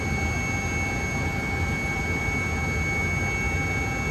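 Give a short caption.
Leonardo AW169 twin-turbine helicopter running: a steady high turbine whine over a low engine and rotor rumble.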